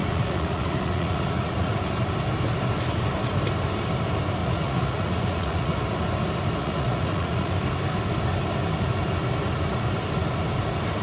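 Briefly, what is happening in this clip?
Steady hum and hiss of an induction cooktop running at high power under a pot of simmering noodles.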